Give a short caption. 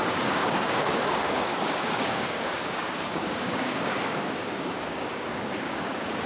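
Recorded sea sound of ocean waves.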